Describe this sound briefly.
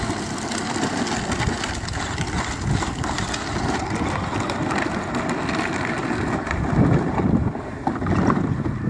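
Battery-powered ride-on toy ATV driving over a gravel driveway.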